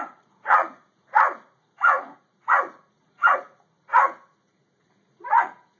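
A dog barking eight times in a steady rhythm, about three barks every two seconds, with a longer pause before the last bark.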